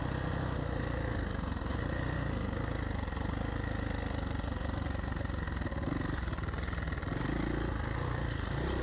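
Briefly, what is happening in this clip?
Suzuki motocross bike engine being ridden hard, revving up and dropping back again and again as the throttle opens and closes.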